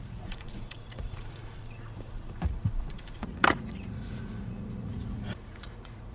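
Fishing gear being handled in a boat: light clinks, rattles and a few knocks, the sharpest about three and a half seconds in, over a faint low hum.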